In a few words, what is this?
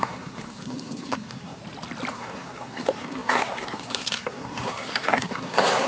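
kayak paddle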